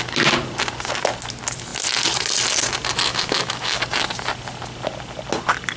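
Paper bag crinkling and hollow plastic surprise eggs clicking against each other as they are handled, the rustle densest about two seconds in. Near the end a single sharp click as a plastic egg is pulled open.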